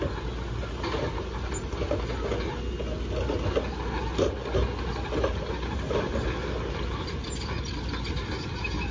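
Heavy diesel earthmoving machinery running steadily, with a low engine drone and irregular clanks and knocks throughout.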